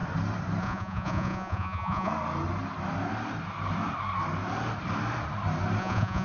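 Pickup truck doing a burnout in circles: the engine is held at high revs while the spinning rear tires squeal continuously on the pavement.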